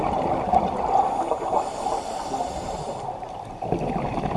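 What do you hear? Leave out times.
Scuba diver breathing through a demand regulator underwater.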